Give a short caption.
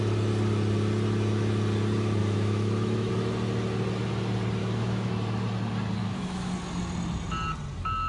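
Heavy earthmoving machine's engine working.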